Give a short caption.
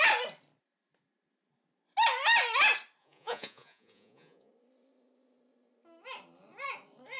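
Dog barking again and again, with drawn-out whining growls between the sharp barks, aimed at a cat in a standoff.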